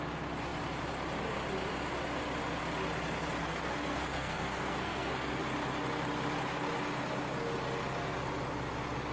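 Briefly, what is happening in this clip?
Diesel railcar (Tarumi Railway Hi-Mo 295-315) idling at the platform, a steady engine hum.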